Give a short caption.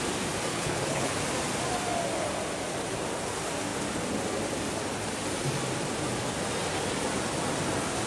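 The Rain Oculus indoor waterfall: water from the acrylic skylight bowl falling two storeys and splashing into the pool below, a steady rushing sound.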